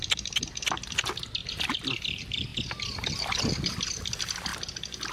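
Water splashing and sloshing in a bucket as caught fish thrash and are handled, with many irregular splashes and knocks.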